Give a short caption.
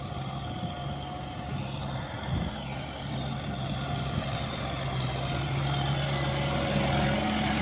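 Kubota farm tractor's diesel engine running steadily under load as it plows through wet paddy mud.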